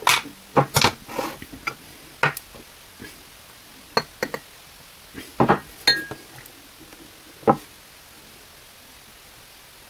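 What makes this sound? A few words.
teaspoon on glass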